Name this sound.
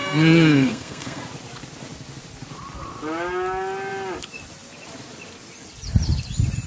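cow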